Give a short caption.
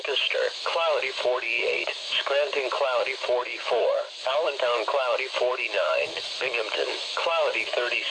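NOAA Weather Radio announcer voice reading a list of local weather conditions (town, sky, temperature), played through the small speaker of a Midland weather radio, so the voice sounds thin with no low end.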